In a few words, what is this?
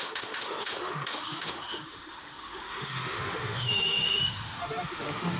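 staple gun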